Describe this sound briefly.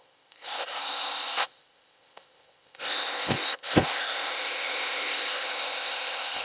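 Milwaukee M12 cordless screwdriver driving screws into a door strike plate in a hardwood frame.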